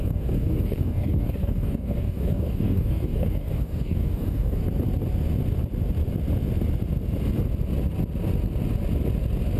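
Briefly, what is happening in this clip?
A motorcycle at road speed: a Yamaha Super Tenere's parallel-twin engine running under a steady rush of wind on the microphone, with faint rises and falls in engine pitch through the bends.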